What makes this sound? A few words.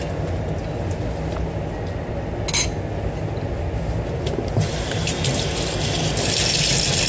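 water tap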